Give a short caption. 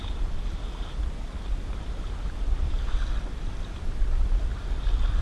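Kayak paddle strokes.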